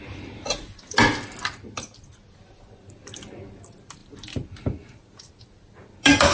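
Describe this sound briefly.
Wet, squishy handling of raw chicken breasts stuffed with ricotta and pesto as they are pressed closed.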